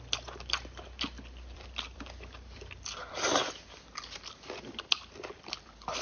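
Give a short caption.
Close-miked mouth sounds of a person biting and chewing soy-braised pork belly: a stream of small wet clicks and smacks, with a few louder bites spread through.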